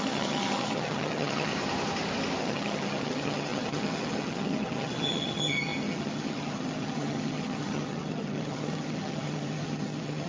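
Pemberton tourist tram, a diesel railcar, running across a timber trestle bridge: a steady rumble of wheels and engine hum, with a few brief high squeals about halfway through.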